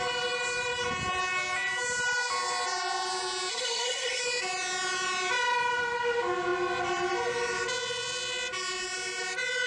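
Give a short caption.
Several two-tone sirens of passing ambulances, fire brigade and police vehicles sounding at once, their alternating high and low notes overlapping out of step.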